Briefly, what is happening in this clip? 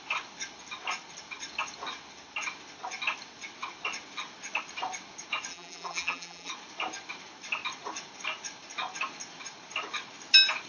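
Mechanical pocket watch ticking: a quick, even run of small clicks from the running movement.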